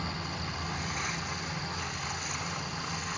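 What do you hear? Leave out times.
Wood lathe running steadily with a low motor hum as the goblet blank spins.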